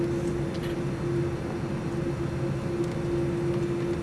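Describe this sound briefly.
Cabin noise of a Boeing 787-9 taxiing with its engines at idle, heard from a window seat over the wing: a steady drone with a held hum running through it.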